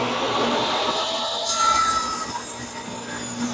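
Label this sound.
table saw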